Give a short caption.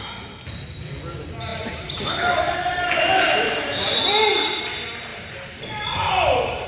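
A basketball bouncing on a hardwood gym floor, with sneakers squeaking sharply a couple of times, echoing in a large gymnasium, over people talking.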